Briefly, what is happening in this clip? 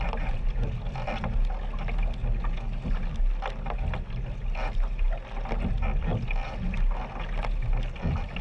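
Choppy water slapping and splashing close against a camera riding at the waterline, with a steady low rumble underneath.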